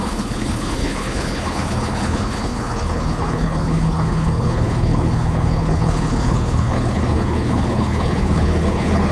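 Underfloor diesel engines of a Class 170 Turbostar diesel multiple unit idling at a standstill: a steady low engine hum that grows a little louder about three seconds in.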